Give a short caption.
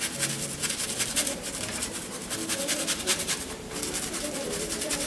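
Stiff-bristled paintbrush scrubbing and dabbing paint onto a canvas: a rapid, uneven scratchy rustle of many short strokes.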